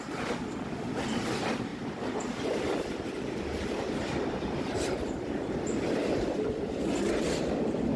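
Double-stack intermodal freight cars rolling past close by: a steady rumble of steel wheels on the rails, with scattered sharp clacks as the wheels cross rail joints.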